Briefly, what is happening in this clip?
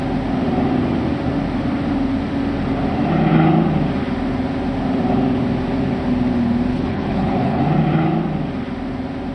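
Bentley Bentayga SUV engine working hard up a sand dune.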